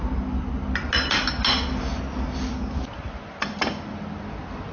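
Metal spoon and fork clinking against a ceramic bowl: four sharp clinks in quick succession, then two more about two seconds later. A low steady hum underneath stops about halfway through.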